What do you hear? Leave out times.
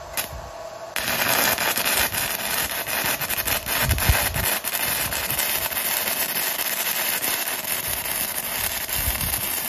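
Stick-welding arc from a small portable inverter welder burning a 6013 rod at about 110 amps, crackling and sizzling.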